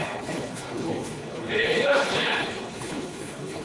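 Voices calling out in a large, echoing sports hall during a full-contact Sanda bout, with a few faint thuds of strikes landing.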